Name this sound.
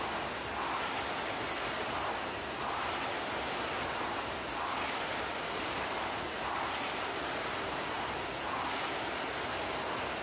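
rowing machine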